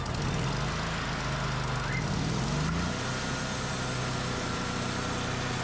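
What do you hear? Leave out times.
Wood-Mizer LT35 sawmill's engine running steadily.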